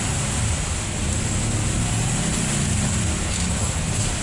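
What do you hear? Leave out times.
A steady low engine rumble.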